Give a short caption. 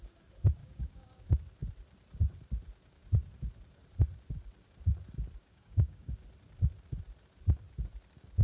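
Human heart beating at rest.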